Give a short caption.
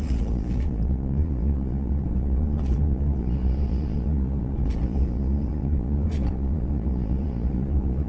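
Steady low rumble of a truck cab with the engine idling, under a few faint clicks and soft scratching of a ballpoint pen writing on paper.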